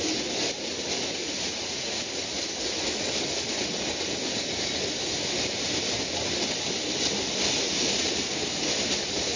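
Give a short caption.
Lake State Railway freight train's hopper cars rolling past, a steady loud clatter and rumble of steel wheels on the rails.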